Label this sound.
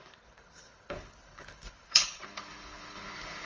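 hand mixer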